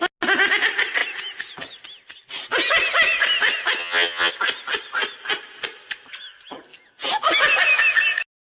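High-pitched laughter in three stretches of rapid, rhythmic pulses, each starting and cutting off abruptly.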